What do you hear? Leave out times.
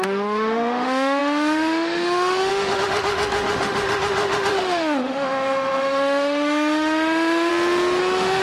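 Benelli TNT 600i's 600 cc inline-four engine, through a Toce aftermarket exhaust, accelerating hard in first gear.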